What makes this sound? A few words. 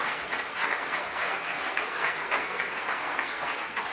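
audience applause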